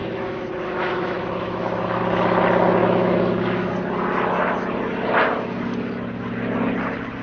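Single-engine piston propeller aircraft flying a display, its engine a steady drone that grows louder about three seconds in, with a short sharp peak a couple of seconds later.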